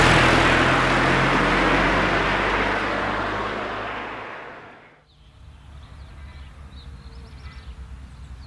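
A road vehicle passes close by, its tyre and engine noise loudest at the start and fading away over about five seconds. Then only a quiet, steady low hum remains.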